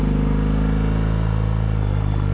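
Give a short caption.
BMW R18 motorcycle's big boxer-twin engine running under way, its note dipping slightly.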